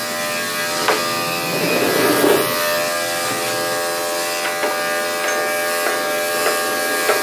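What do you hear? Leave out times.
Electric dog grooming clippers running with a steady buzz as they clip the coat.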